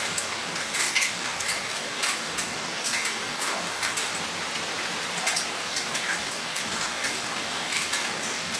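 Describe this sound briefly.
Steady rain shower hissing, with many individual drops striking close by as sharp ticks.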